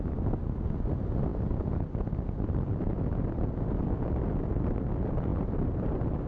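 Wind rushing over the microphone on a moving road vehicle, a steady loud rumble with road noise beneath.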